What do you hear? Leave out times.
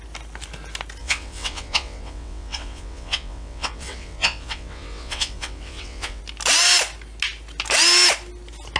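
Hand-held power drill running in short spells, driving screws on a chainsaw's housing: two brief whirs.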